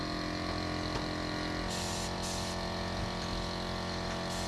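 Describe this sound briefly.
Air compressor running steadily behind a spray gun's hiss of paint being sprayed, the hiss cutting out briefly now and then as the trigger is released.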